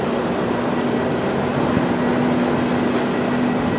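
Boeing 737-800's CFM56-7B turbofan engines running at taxi idle as the airliner rolls along the taxiway: a steady rush of noise with a steady low hum.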